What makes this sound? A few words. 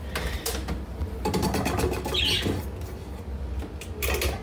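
ceiling fan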